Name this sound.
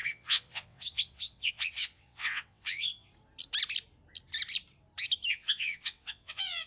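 shrike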